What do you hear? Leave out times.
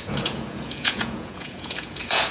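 Bakugan toy packaging being handled and opened by hand.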